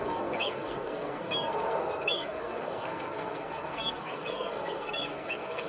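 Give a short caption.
Seabirds at a nesting colony calling repeatedly.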